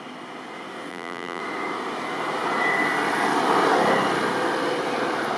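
A vehicle passing by: a steady rushing noise that grows louder to a peak about three and a half seconds in and then fades away.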